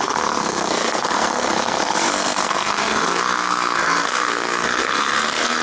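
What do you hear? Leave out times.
Toyan FS-L200 two-cylinder four-stroke model engine on nitro fuel catching and running as soon as the push-button starter is used, its revs rising and falling as the RC crawler drives off. The engine is running a little rich.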